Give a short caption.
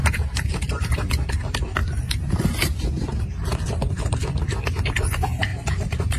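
Golden snub-nosed monkey chewing a mouthful of apple close up: rapid, irregular crisp crunches and clicks over a steady low rumble.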